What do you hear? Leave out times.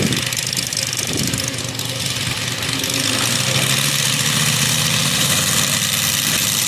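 The 250cc Moki five-cylinder radial engine of a large-scale RC P-47 model runs at high throttle, turning a four-bladed propeller.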